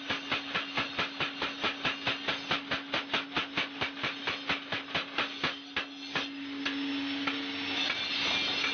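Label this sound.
power hammer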